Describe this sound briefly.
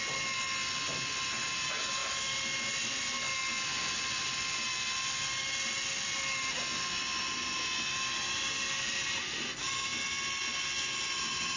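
Small DC motors of a fischertechnik lock-picking robot whining steadily through its plastic gears as they turn a combination lock's dial, stepping through combinations. Level stays even.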